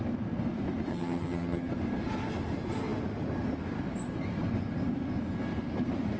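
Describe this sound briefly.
BNSF double-stack intermodal container train rolling past at close range: a steady, loud rumble of well cars and wheels on the rails, with the clickety-clack of wheels over the track.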